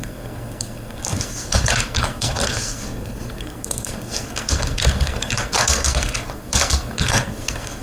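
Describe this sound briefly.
Typing on a computer keyboard: irregular keystroke clicks in three main runs with scattered single taps between, over a faint steady low hum.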